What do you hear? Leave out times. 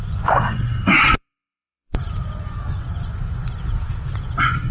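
Outdoor insects chirping, a steady high drone with a pulsing chirp above it, over a steady low rumble, with a few short rustles as the chili plants are handled.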